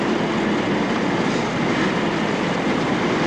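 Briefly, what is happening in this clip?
Motorcycle engines running on the move.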